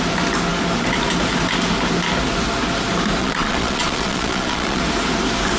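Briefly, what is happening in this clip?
An old black sewing machine worked slowly by hand, giving a few scattered light clicks and ticks from its mechanism as the stitched fabric is drawn out from under the presser foot, over a faint steady hum.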